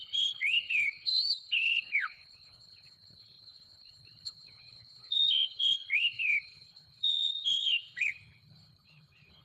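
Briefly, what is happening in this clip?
Oriental magpie-robin singing.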